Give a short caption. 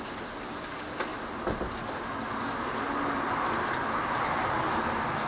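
Steady rain falling outside a window, with a few sharp taps of drops.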